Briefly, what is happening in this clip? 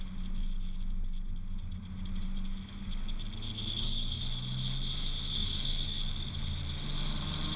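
Nissan 350Z's V6 engine running under steady road and wind noise while the car drives. A constant high whine sits over it throughout.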